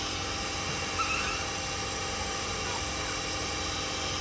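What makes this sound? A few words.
hum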